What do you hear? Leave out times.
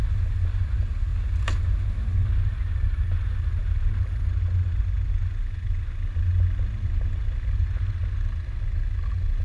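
Land Rover Discovery 2 driving slowly along a grassy off-road trail, heard from on board as a steady low rumble.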